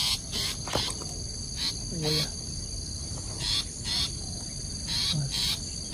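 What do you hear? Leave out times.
Long-tailed shrike giving repeated short, harsh scolding calls, the alarm of a parent bird with young in the nest. A steady high chirring of insects runs underneath.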